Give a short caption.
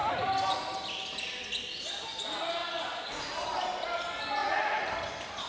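Indoor basketball game in a large gym: many overlapping voices of players and spectators calling out, mixed with a basketball bouncing on the hardwood court.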